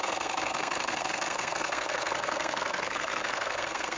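Canon EOS R6 mechanical shutter firing a continuous burst in high-speed continuous drive mode: a steady, rapid run of even shutter clicks.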